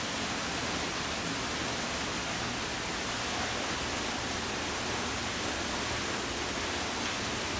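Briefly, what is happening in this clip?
Steady, even rush of running water in a river otter exhibit, with no distinct splashes or calls.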